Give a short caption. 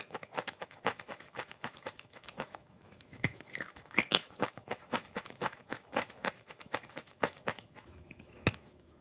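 Close-miked biting and chewing of chalk chunks set in a wet clay paste: a steady stream of crisp crunches and clicks, with several louder bites along the way.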